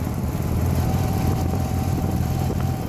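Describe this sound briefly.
A procession of classic-style motorcycles riding past at low speed, engines running continuously.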